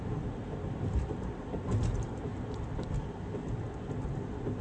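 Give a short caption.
Road and tyre noise inside a car driving at speed, a steady low rumble, with a few sharp knocks and thumps from bumps along the way.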